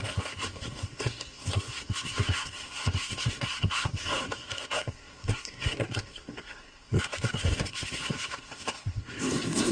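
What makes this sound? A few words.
wiping cloth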